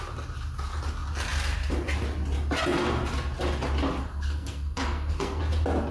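Metal stepladder being climbed: knocks, creaks and rustles as the man steps up it, with one sharp knock near the end, over a steady low hum.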